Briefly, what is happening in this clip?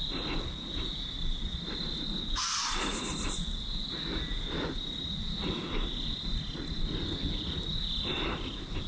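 Insects chirping outdoors in a steady high-pitched trill, with faint scattered clicks. Three brief, louder scratchy sounds come at intervals.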